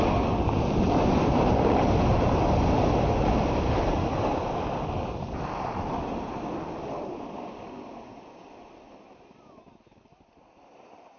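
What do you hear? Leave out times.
A snowboard's base and edges sliding and scraping over packed snow, with wind rushing on the microphone, while riding downhill.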